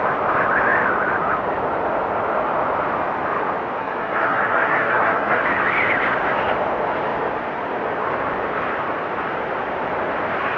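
Wind blowing hard in a snowstorm, a steady rushing with gusts swelling about half a second in and again around four and a half to six and a half seconds in.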